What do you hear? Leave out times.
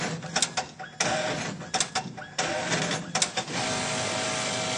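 Industrial sewing machine with a tape-binding folder stitching the edge of a quilted mattress panel, running at speed in long steady runs broken by short stop-start bursts.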